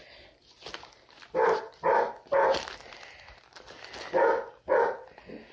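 Dog barking five times: three quick barks in a row, then two more after a short pause.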